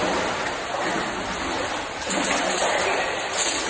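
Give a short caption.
Steady rush of running water.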